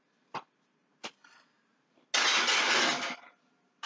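Two light knocks, then about a second of loud scraping rattle: a baking pan being slid in under the oven's broiler.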